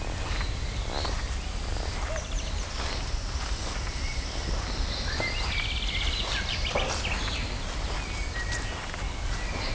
strolling in a park-like garden, horses nearby. finally slowly approaching a garden party.
recorded june 21st, 2008.
project: "hasenbrot - a private sound diary"
Dortmund, Germany